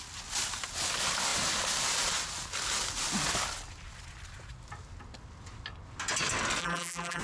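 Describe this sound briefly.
Plastic rubbish bags and cardboard being rummaged through in a wheelie bin: two long spells of rustling and crinkling.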